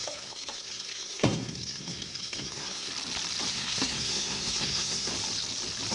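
Hot oil in a wok sizzling and crackling as whole garlic cloves and shallots fry, stirred with a wooden spatula. There is a single knock about a second in, and the sizzle grows louder from about halfway through.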